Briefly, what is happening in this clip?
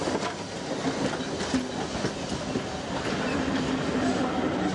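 An industrial steam tank locomotive hauling coaches passes close by, the coach wheels clattering over the rail joints.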